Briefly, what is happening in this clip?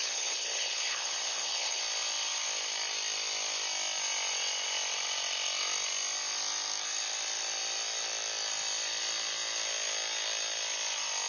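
A homemade mini electric grinder, a small motor salvaged from a laser disc player driving a thin cutting disc, grinds into a steel concrete nail.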